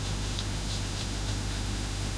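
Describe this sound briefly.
European hedgehog crunching dry food pellets, in bursts of quick, crisp crunches, over a steady low hum.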